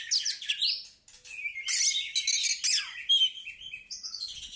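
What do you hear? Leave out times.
Oriental magpie-robin (kacer) singing: a long run of rapid, varied whistled and chattering phrases laced with sharp clicky notes, broken by a couple of short pauses.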